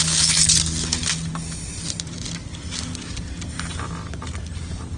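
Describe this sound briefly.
Handling noises from a rubber EZ Lip bumper lip being pressed onto a car's front bumper: scattered scrapes, crinkles and taps, with two longer scraping, tearing stretches, over a steady low rumble.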